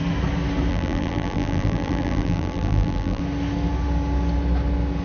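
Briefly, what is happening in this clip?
SANY SY80U mini excavator's diesel engine running steadily under hydraulic load as the boom swings and the bucket works.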